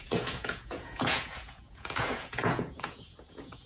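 Hands working at the tightly sealed wrapping of a small package to get it open: four short scraping, rustling strokes with quieter handling noise between them.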